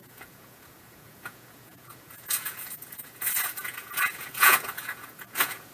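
Crinkling and crackling of a foil trading-card pack wrapper and plastic card sleeves being handled. It comes in irregular bursts starting about two and a half seconds in.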